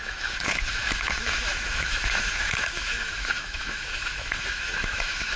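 Shallow sea water splashing against a camera held at the water's surface, with sharp knocks and splashes on the camera, the loudest about half a second in and smaller ones near three and four and a half seconds.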